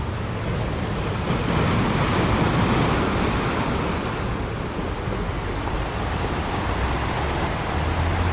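Steady rushing noise that swells about one and a half seconds in and slowly eases off again.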